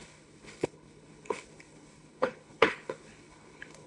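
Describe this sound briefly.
Hands handling cling film around fufu and a glass food dish: a few scattered short taps and clicks, with faint plastic crinkling.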